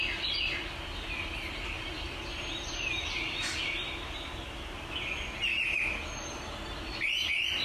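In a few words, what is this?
birds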